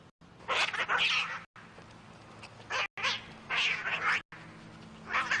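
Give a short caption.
Two cats fighting.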